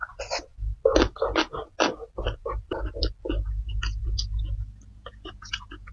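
Close-miked chewing and mouth sounds of a person eating food by hand: quick wet, clicky smacks, densest from about a second in, thinning to scattered clicks after about four seconds.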